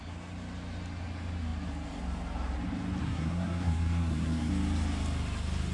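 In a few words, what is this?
ATV engine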